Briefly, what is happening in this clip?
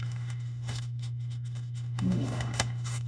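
Cardstock being scored and handled on a plastic scoring board with a bone folder: light scrapes and rustles with scattered sharp taps.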